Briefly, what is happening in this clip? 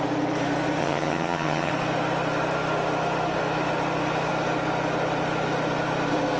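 Motor-driven sugarcane juicer running steadily, its steel rollers crushing cane stalks fed into it.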